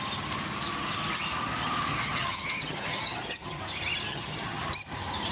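Many small birds chirping in short, high calls, with a sharp knock about four and a half seconds in.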